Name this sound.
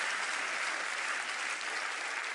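audience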